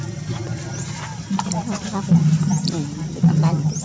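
People talking in the background in low voices, on and off, with a few short, high rising chirps.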